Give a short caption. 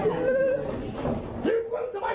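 Chatter of several voices talking over one another in a hall.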